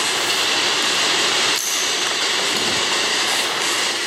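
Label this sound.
noise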